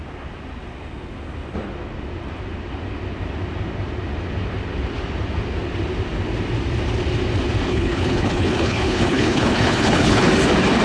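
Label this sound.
freight train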